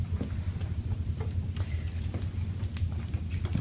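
A few faint, scattered clicks of cable connectors and plastic being handled as a cardiac output cable is plugged into a patient-monitor module, over a steady low room hum.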